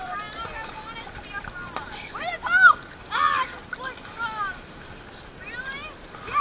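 Young children's high voices calling out and squealing, with water splashing. The loudest is a short high squeal about two and a half seconds in.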